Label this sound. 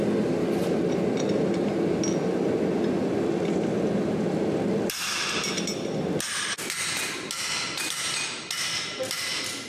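blacksmith hammer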